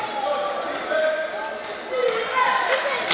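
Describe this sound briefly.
Spectators talking among themselves in a gymnasium, with a basketball being dribbled on the hardwood court during play.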